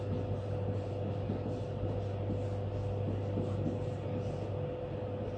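Steady low hum with a thin steady tone above it, and faint scratchy strokes of a marker writing on a whiteboard.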